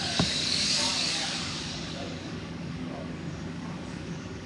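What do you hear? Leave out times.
Steady woodshop room noise with a low mechanical hum and background voices.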